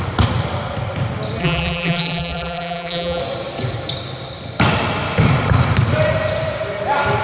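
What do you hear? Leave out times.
Indoor volleyball rallies: sharp smacks of hands on the ball and the ball hitting the hardwood floor, echoing around a large gym, with players shouting and calling between hits.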